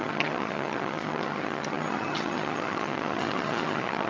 Peel / Sainte-Catherine, Montréal, QC, Canada - Peel Street
Recording at the corner of Peel St and Saint-Catherine St. At one of the larger crossroads, we hear some morning commuters and workers travelling through. The sounds of winter tires rolling on the cold concrete streets, the sounds of a truck reversing into an alley, and with the lack of pedestrians there is little organic life present at this junction.
17 December, 09:15